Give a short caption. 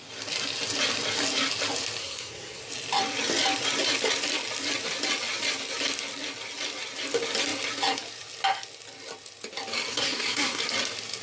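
Chopped onions sizzling as they fry and brown in oil in an aluminium pot, stirred with a steel spoon. The spoon clinks against the pot several times, each clink ringing briefly.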